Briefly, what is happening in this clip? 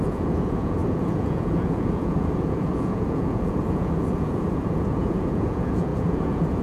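Steady cabin noise of an airliner in flight, heard at a window seat: the deep, even rush of the engines and airflow, with a low hum under it.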